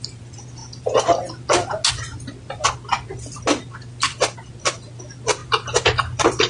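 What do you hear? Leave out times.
Close-miked mukbang eating sounds: an irregular run of short wet clicks from chewing and lip smacking.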